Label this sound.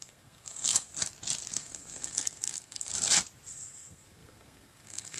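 plastic wrap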